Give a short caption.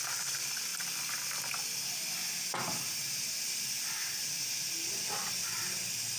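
Water poured in a thin stream into a ceramic bowl of semolina, a steady splashing hiss.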